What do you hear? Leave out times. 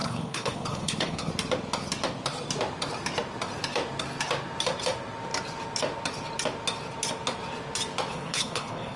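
Metal spatulas chopping and mixing dry fruits, mawa and milk on a rolled-ice-cream cold plate.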